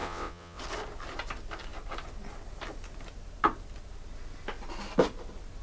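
Trading cards being handled and flicked through: light, irregular rustling and soft clicks, with two sharper clicks in the second half.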